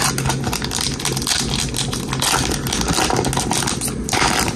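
Wrapper of a Topps 2022 Series 2 baseball card pack being torn open and crinkled by hand: a dense run of crackles, with the loudest crinkles about two and a half seconds and four and a half seconds in.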